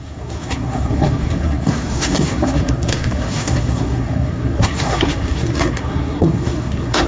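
Cardboard shipping box flaps being folded open and the box handled: faint rustling with a few soft knocks, the sharpest about six and a half seconds in.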